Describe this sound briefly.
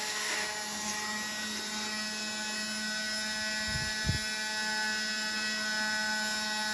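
Homemade mini fan's small 6-volt DC motor running steadily, a continuous electric hum with a whir from its plastic blade.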